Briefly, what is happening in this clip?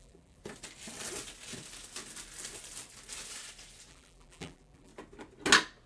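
Handling of a Pokémon card tin and its plastic packaging.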